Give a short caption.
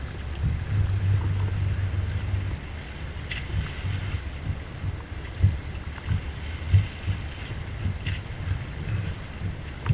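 A C&C Mirage 24 sailboat under sail: water rushing and splashing along the hull over a steady, gusting rumble of wind on the camera microphone, with a few short sharp knocks.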